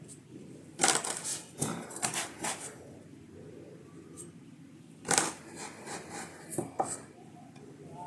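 Red plastic cup used as a round cutter, pressed and twisted down through rolled scone dough onto a wooden table, giving short clusters of taps and scrapes about a second in, around two to three seconds in, and twice more in the second half.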